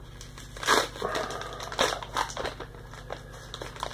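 Foil wrapper of a Pokémon TCG booster pack crinkling as it is handled and torn open, a run of crackly rustles, the loudest about a second in and again about two seconds in.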